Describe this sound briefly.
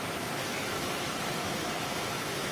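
Steady machinery noise of a running box palletizing line: an even, unbroken hiss with a faint steady whine, and no separate clunks or strokes standing out.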